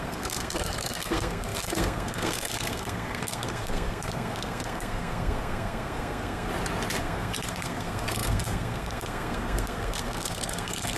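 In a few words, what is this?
candy wrapper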